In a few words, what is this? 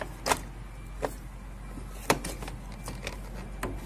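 clicks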